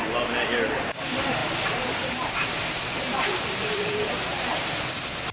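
A steady hiss that starts abruptly about a second in and runs on under faint chatter, after a moment of voices.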